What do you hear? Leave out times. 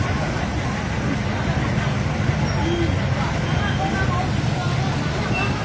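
Street traffic noise, with vehicles running and voices mixed in.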